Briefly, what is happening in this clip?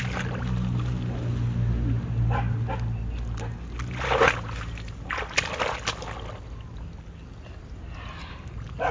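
Shallow muddy water splashing and sloshing in short irregular bursts as a person wades and gropes through it by hand with a bamboo fish basket.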